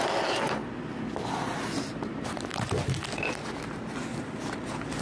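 Handling noise: fabric and fingers rubbing close to the phone's microphone as the doll in its cloth dress is held against it, with a rustle in the first second and a sharp knock a little under three seconds in.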